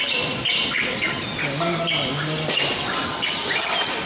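Several birds chirping: many short chirps and whistled notes, some falling in pitch, overlapping throughout.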